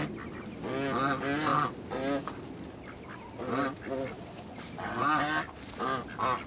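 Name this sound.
goose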